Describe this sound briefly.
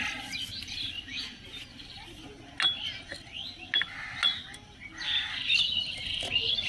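A few sharp metallic clicks and knocks of tools and parts being handled while a motorcycle engine is assembled.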